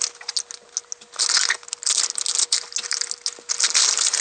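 Plastic mailer packaging being torn open and crinkled by hand: faint, irregular bursts of tearing and rustling in several bouts.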